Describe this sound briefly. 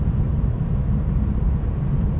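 Pickup truck engine running while the truck drives slowly.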